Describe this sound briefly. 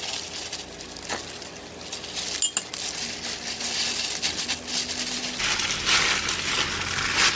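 Disposable plastic gloves crinkling and rustling as hands spread rice over seaweed and handle gimbap fillings, with a few sharp knocks.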